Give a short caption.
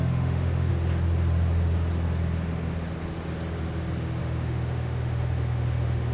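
A steady low machine hum, with no distinct knocks or handling sounds over it.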